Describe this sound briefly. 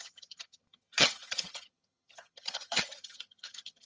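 Foil wrapper of a pack of football trading cards being crinkled and torn open by hand.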